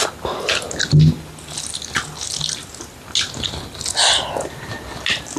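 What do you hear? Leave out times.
Close-up chewing of mouthfuls of rice and egg curry, with wet mouth clicks and smacks coming at irregular intervals.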